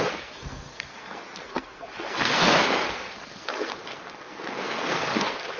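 Shallow seawater sloshing and lapping as a whole cooked barramundi is swished by hand to rinse off the sand. It swells and fades three times, loudest about two and a half seconds in.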